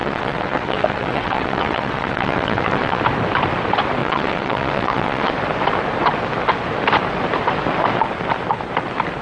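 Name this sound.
horse hooves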